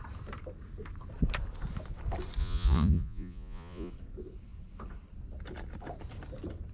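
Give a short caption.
Handling noise from a spinning rod and reel.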